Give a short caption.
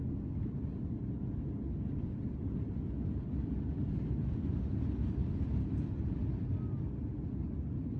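Airliner cabin noise during the takeoff run.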